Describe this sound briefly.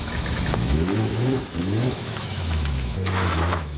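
A 1994 Toyota Supra's straight-six engine revving and pulling away, its pitch climbing and dropping again and again as it accelerates.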